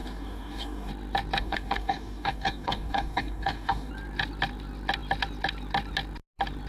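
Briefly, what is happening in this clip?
Blue tit pecking at the wooden inside of the nest box.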